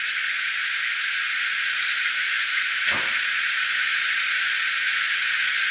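Steady hiss with a few light metallic clinks early on, a wrench working on the hydraulic hose fittings of a backhoe's bucket tilt cylinder.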